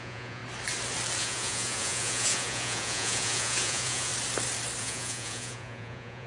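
A homemade brilliant red parlon (rubber) firework star burning on concrete with a steady hiss. A sharp click comes just after the start, and the star catches with a small pop about half a second in. The hiss dies away about five and a half seconds in.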